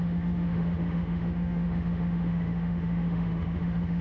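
Peugeot 106 rally car's engine running at a steady, unchanging speed with the car standing still, heard from inside the cabin.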